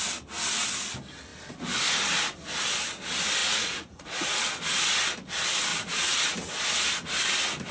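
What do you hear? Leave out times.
Cast-iron sole of a Stanley Bailey No. 7 jointer plane being lapped flat on adhesive sandpaper over plate glass.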